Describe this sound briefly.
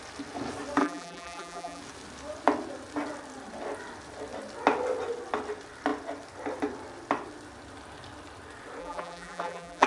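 Eggs and masala sizzling in hot oil in a nonstick wok while a wooden spoon stirs and scrapes through them, with irregular sharp knocks of the spoon against the pan.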